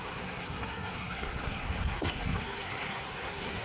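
Steady rush of trickling water from a backyard pond, with a few soft low thumps about two seconds in.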